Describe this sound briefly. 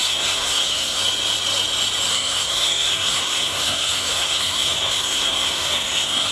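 A high-speed steel tool on a lathe cutting the outside diameter of a bronze bar.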